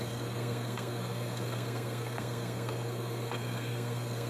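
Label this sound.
felting needle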